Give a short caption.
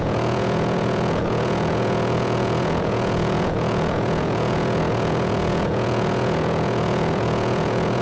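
Motorcycle engine running steadily under loud rushing wind noise, as heard from a moving bike.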